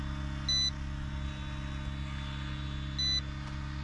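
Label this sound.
battery alarm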